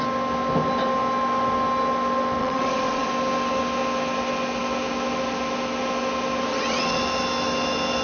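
Star SV-20 CNC Swiss-type lathe running with its live tools, a steady machine whine of several tones, with a high hiss that cuts off about two and a half seconds in. About six and a half seconds in, the spindle speeds up toward 10,000 RPM: its whine rises steeply in pitch and levels off high, and a second rising whine joins near the end.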